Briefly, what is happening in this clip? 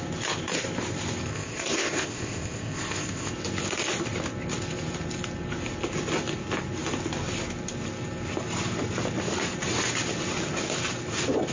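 Plastic packaging bag crinkling and rustling as it is handled.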